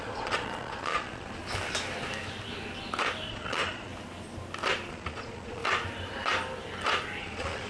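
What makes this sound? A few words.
tweezers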